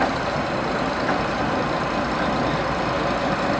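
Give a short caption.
Diesel shunting locomotive engine running steadily as the coupled pair of small locomotives roll slowly along the track.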